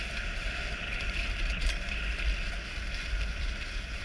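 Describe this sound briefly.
Dog sled gliding over packed snow: a steady hiss of the runners with a low wind rumble on the microphone.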